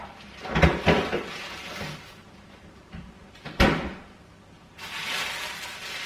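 Kitchen handling sounds: a few sharp knocks and bumps from a cupboard door and items being set down, loudest around a second in and again just before four seconds. A plastic bag then rustles steadily through the last part.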